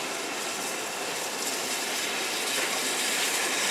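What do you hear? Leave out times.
A passing train.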